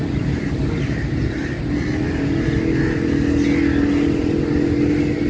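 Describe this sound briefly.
A distant engine hums steadily over a low outdoor rumble.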